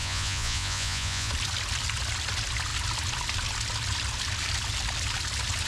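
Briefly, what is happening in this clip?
Small cascade of water pouring onto sand, a steady, unbroken rush of flowing and splashing water.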